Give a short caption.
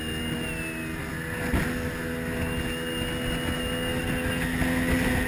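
Boat motor running steadily as an open fiberglass fishing boat crosses surf, with water and wind noise.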